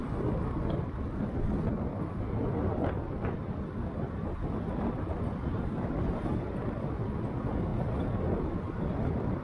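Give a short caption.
Steady low rumble of tyre and wind noise from a Kia K3 driving along, with wind buffeting the microphone.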